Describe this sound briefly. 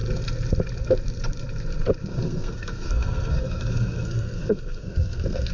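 Underwater ambience picked up by a diver's camera during a spearfishing dive: a steady low rumble of moving water with many scattered small clicks and crackles.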